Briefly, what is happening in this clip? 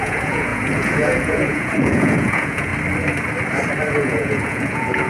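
Steady rain hiss over an outdoor parade ground, with distant indistinct voices.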